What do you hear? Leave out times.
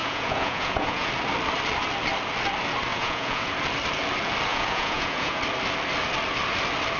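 Octagonal peanut flavoring drum turning steadily, flour-coated peanuts tumbling inside it with a continuous rattling rush over the machine's running noise.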